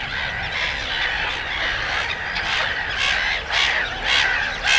Smogulec, Zamczysko - bird island
hundreds of birds live on the artificial water reservoirs build for farming fish. On the reservoir in front of me was a little island, covered with shouting birds. After a few minutes a few of them flew towards me and started circling over me. A housing estate to the left, a car leaving, man working his grinder. (roland r-07)